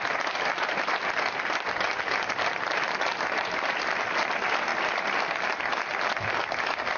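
Crowd applauding steadily, a dense even clatter of many hands clapping.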